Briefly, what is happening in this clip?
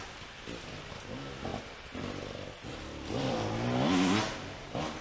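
Off-road dirt bike engine revving as it rides a woodland track, its pitch rising and falling with the throttle.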